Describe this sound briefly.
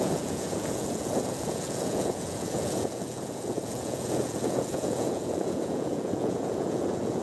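Steady, loud vehicle rumble without a break, a dense low roar with no clear engine beat.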